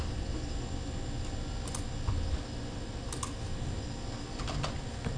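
A few short, sharp computer mouse clicks, spaced a second or more apart, with a faint low hum underneath.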